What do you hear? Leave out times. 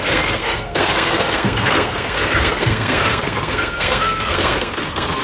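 Aluminium foil crinkling as a sheet is spread over a pot and pressed down around its rim: a dense run of small crackles.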